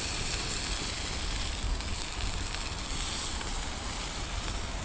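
Octopus tentacles sizzling on a wire grill over hot wood coals: a steady hiss with a few faint crackles from the fire.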